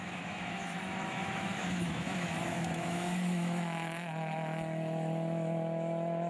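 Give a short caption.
Rally car engines running at high revs on a gravel stage, the pitch dipping and recovering a few times as the driver works the throttle and gears.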